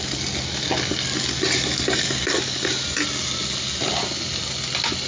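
Sardines and egg frying in oil in an electric cooking pot: a steady sizzle with many sharp crackles and pops, and a utensil stirring in the pan.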